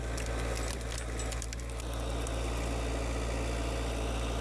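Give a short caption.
Vermeer stand-on mini skid steer running steadily while it drives into and crushes a pile of dry dead branches, with a dense crackle of snapping wood over the engine's low hum.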